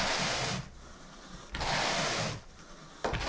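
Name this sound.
carpet rake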